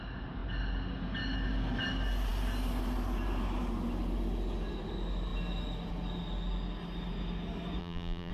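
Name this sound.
train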